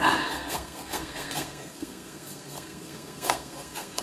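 A large kitchen knife sawing and scraping into a hard-skinned garden marrow, tough going like cutting a turnip. A few strokes sound in the first second or so, then it goes quieter, with one sharp click about three and a half seconds in.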